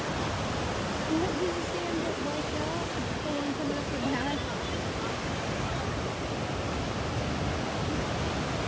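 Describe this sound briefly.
Ocean surf breaking on a sandy beach: a continuous, even rushing wash of waves. A few brief pitched calls sound faintly over it.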